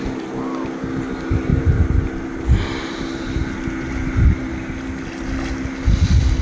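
A river boat's motor running steadily at a constant pitch, with wind gusting and rumbling on the microphone, strongest near the end.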